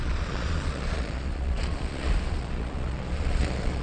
Barcelona: Beach in november
beach, november, waves, barcelona, people, talking